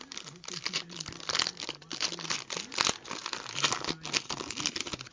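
Foil wrapper of a 2019 Limited football card pack being torn open and crinkled by hand, a dense, irregular run of crackles and rips.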